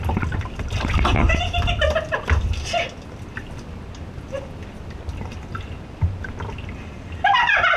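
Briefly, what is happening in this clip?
Water splashing and dripping as a cat is washed in a tub of soapy water.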